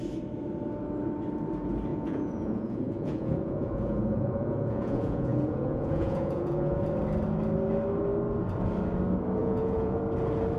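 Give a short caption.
Electric trolley bus running, heard from inside: the traction drive's whine falls in pitch as it slows early on, holds.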